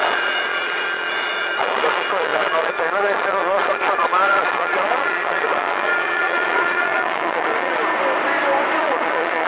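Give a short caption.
CB radio receiver on channel 28 picking up skip: garbled, unintelligible voices buried in static, with steady whistling tones from overlapping carriers.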